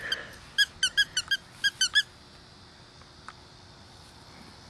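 Squeaky dog toy squeezed about eight times in quick succession, in two short runs of high squeaks.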